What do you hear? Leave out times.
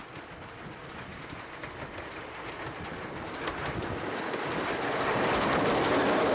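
Double-headed steam train, two 0-6-0 saddle tank locomotives (Hunslet Austerity No. 22 and Hudswell Clarke Wissington), passing on the rails.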